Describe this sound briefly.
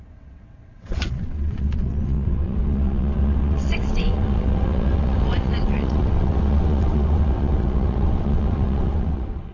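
Tesla Model 3 Performance launching hard from a standstill, heard from inside the cabin.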